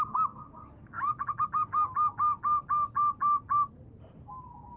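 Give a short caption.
Zebra dove (perkutut) cooing.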